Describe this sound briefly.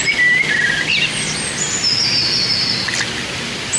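Several songbirds singing, with overlapping chirps and trills.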